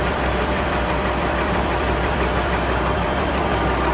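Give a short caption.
Stanko 6A82III dual-spindle milling machine, its vertical head spindle running unloaded at 355 RPM: an even, steady machine running sound with no change in speed.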